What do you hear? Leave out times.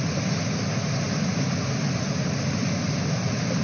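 Fast-flowing muddy floodwater rushing in a torrent, a steady loud rushing noise, cut by four brief drops to silence.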